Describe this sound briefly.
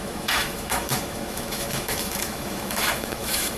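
Paper pages of a picture book being handled and turned: a scatter of sharp clicks and rustles.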